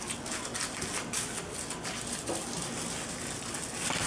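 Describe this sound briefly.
Plastic wrap crinkling and crackling in a rapid, irregular run of small clicks as hands roll and pinch a log of soft butter tight inside it.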